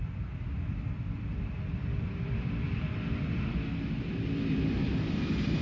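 Boeing 747SP's jet engines at takeoff power as the airliner lifts off the runway: a steady low rumble with a faint high whine, growing gradually louder.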